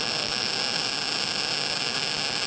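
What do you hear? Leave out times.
MIG (gas metal arc) welding arc, solid wire under 75% argon / 25% CO2 shielding gas in short-circuit transfer, crackling steadily and without a break as a fillet weld is run along a T joint.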